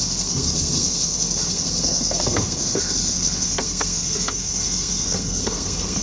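Steady high chirring of crickets over a low steady hum, with a few light clicks scattered through.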